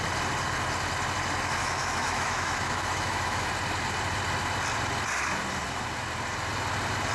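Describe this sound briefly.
Large tractor diesel engines running steadily under load, pulling a loaded sugarcane trailer through deep mud, with a low even pulsing.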